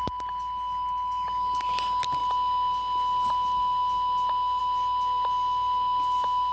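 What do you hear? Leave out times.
Bop It toy's speaker sounding a steady, high-pitched test-mode beep tone.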